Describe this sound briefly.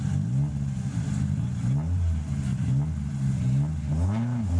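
Competition car engines at full throttle on a hill climb, revving up and dropping sharply in pitch at each gear change.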